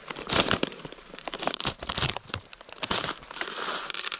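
Crinkling and tearing of a plastic M&M's candy wrapper being ripped open by hand. From about three and a half seconds in, a steady rattling rush follows as the candies pour out onto a wooden cutting board.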